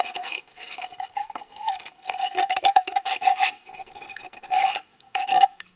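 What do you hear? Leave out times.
Ice cream mix being stirred in a metal pot: a utensil scrapes and clinks rapidly against the metal, with a steady ringing tone from the pot, in two long spells.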